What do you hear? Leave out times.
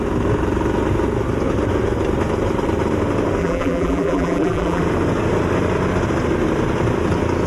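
Steady engine and road noise from vehicles driving along at an even speed.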